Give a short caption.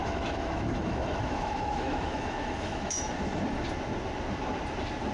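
Kintetsu 1200-series electric train running at speed, heard from inside the passenger car.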